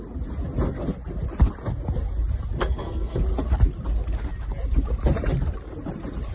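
Wind buffeting the microphone in uneven gusts, with short knocks and slaps of water against a small boat's hull.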